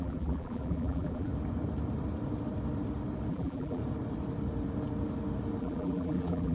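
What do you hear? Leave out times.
Car driving at steady speed on a paved road, heard from inside the cabin.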